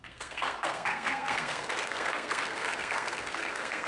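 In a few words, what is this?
audience applause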